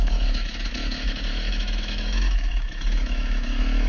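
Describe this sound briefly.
Suzuki RM125 two-stroke dirt bike engine running under way.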